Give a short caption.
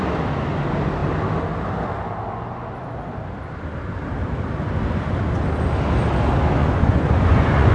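City tram running on street rails, with a steady rumble of wheels and motors.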